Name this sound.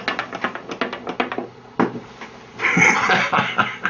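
wire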